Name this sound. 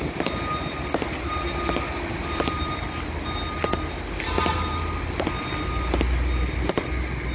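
truck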